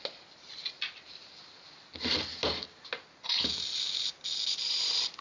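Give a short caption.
Aerosol shaving foam can handled with a few knocks.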